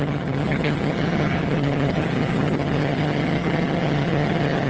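Nitro-burning 1948 Vincent 1000cc V-twin engine running hard under full throttle, heard from on board over wind rush, its pitch climbing slowly as the bike gathers speed.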